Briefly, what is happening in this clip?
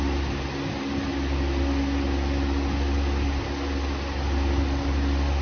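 Steady low hum of a running motor, with a couple of constant tones above it.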